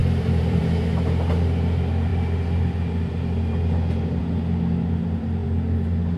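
Kiha 87 series diesel-electric train's generator engines giving a steady low drone of several level tones as it pulls away, growing slightly fainter.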